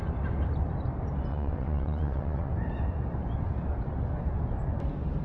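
Steady low rumble of outdoor background noise, with a few faint, short, high chirps over it.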